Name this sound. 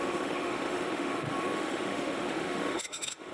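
garlic rubbing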